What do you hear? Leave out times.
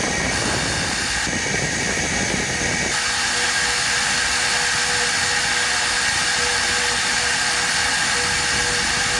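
A 0.75 kW CNC milling spindle running steadily at about 6,000 rpm with a constant whine while a 60° engraving cutter cuts shallow passes into a hardened-steel seal die.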